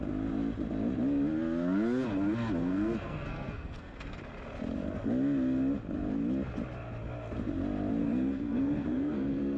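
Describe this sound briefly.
Off-road trail motorcycle engine revving up and down over and over under throttle, its pitch sweeping upward in short runs and falling back.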